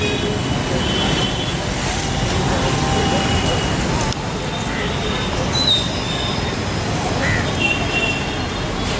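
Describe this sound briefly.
Steady road-traffic noise with repeated vehicle horn toots and the voices of people talking in the background.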